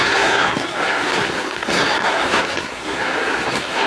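Footsteps of a hiker walking on a trail carpeted with spruce needles, with a few light taps among the steps.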